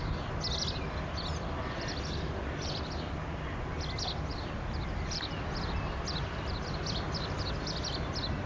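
Small birds chirping in quick, repeated high calls over a steady low rumble, with a single sharp click about five and a half seconds in.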